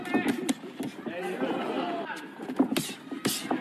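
Boxing arena sound: sharp slaps of gloves landing as one boxer works the other on the ropes, several of them, over voices shouting from the crowd and corners.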